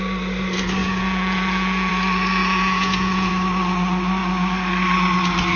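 Concrete mixer pump running steadily as it pushes concrete through the delivery pipeline, a steady drone that rises slightly in pitch near the end.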